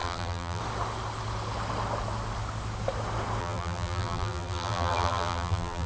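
Propeller aircraft engines droning steadily overhead, growing louder near the end as the aircraft comes closer.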